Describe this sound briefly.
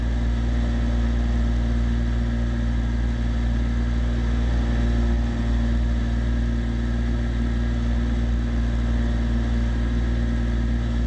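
Cessna TU-206D's turbocharged six-cylinder engine and propeller running steadily in flight, heard from inside the cabin as an even, unbroken drone with a strong low hum.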